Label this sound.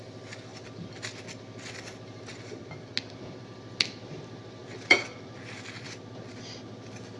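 tableware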